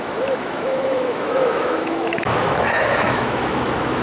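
A bird calling in a series of low, soft, hooting coos in the first half, followed after a couple of seconds by a short rush of rustling noise.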